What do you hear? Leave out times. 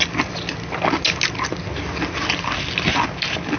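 Close-miked eating of spicy adobo chicken feet and crispy pork chicharon.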